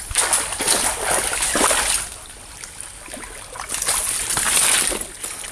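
Water splashing as a hooked juvenile toman (giant snakehead) thrashes at the surface close to the bank. There are two spells of splashing: one through the first two seconds, and another about four to five seconds in.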